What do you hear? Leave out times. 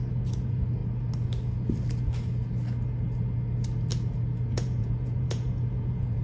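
Adhesive transfer paper being slowly peeled back off a vinyl stencil stuck to a leather sneaker: about ten irregular small crackles and ticks as it lifts, over a steady low hum.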